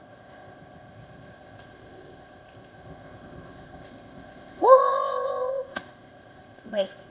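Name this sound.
voice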